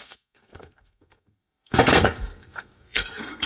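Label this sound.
air blow gun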